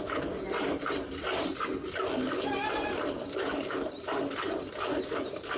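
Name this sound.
hand milking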